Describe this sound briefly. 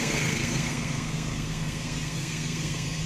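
Steady running noise of a small motorcycle engine towing a car, with tyre and road noise heard from inside the towed car's cabin.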